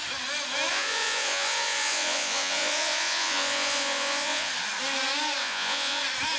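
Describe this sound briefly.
Several HPI MT2 nitro RC monster trucks running at once, their small nitro engines revving up and down in overlapping whines that keep rising and falling as the trucks accelerate and slow.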